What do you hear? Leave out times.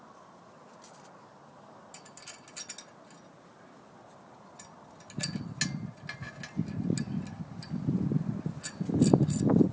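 Steel wrench and nuts clinking on a galvanized fence bracket as nuts are tightened onto concrete anchor bolts.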